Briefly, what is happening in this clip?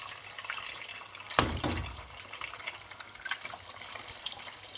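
Eggs sizzling and crackling in hot oil in a kadai.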